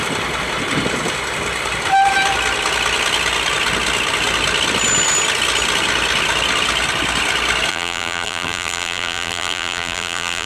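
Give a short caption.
Class 52 'Western' diesel-hydraulic locomotive D1062's twin Maybach engines running as it creeps along.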